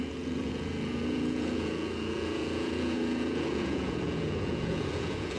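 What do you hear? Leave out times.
Compact loader's diesel engine running under load while its mulching head grinds into a tree stump.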